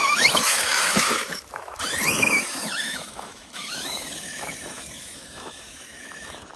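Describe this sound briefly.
Arrma Kraton 6S RC truck's brushless motor and drivetrain whining at full throttle, the pitch climbing and dropping in several bursts as the throttle is pulsed, over tyre noise on gravel and dirt.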